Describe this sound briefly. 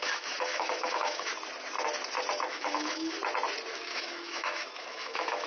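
Sandpaper rubbing and scraping by hand over an alloy wheel's spokes, scraping off leftover filler in quick, irregular strokes.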